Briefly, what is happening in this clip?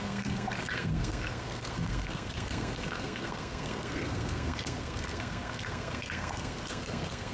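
Beagle chewing and mouthing a snack, with faint irregular clicks and smacks of its jaws and lips as it works to spit out the skin.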